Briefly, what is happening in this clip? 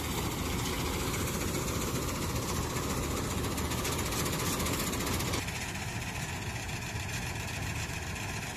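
Combine harvester's engine and threshing machinery running steadily under load while cutting crop.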